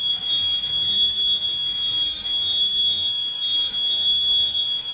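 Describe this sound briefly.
Steady high-pitched insect chorus: several thin, unbroken tones held at once, with a few faint short chirps.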